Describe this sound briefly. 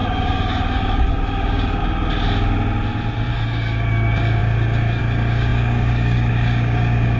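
Motorcycle engine running at a steady road speed, its pitch drifting slowly up and down, under a loud, steady rumble of wind on the microphone.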